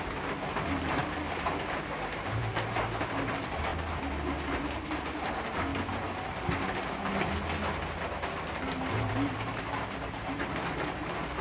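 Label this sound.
pigeon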